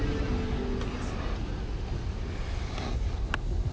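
Steady low rumble of ocean surf, with a faint sharp tick about three and a half seconds in.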